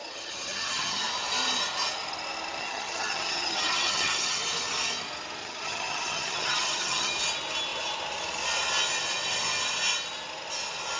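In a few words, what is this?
table saw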